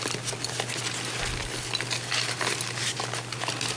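Soft reformed gym chalk crumbling and breaking apart in the hands: faint, scattered crackles and small crunches of powdery chalk. A low steady hum runs underneath.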